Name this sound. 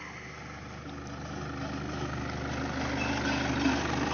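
pickup truck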